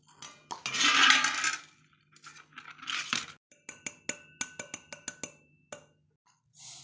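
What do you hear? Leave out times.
Steel kitchen utensils clinking and scraping, including a run of sharp ringing metallic taps.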